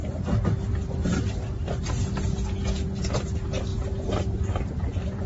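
Sheep pulling hay from a wooden feeder and chewing it: faint, irregular rustling and crunching, over a faint steady hum.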